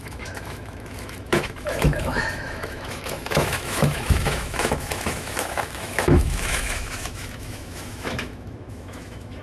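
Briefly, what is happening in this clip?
Photobook packaging crinkling and rustling as it is handled.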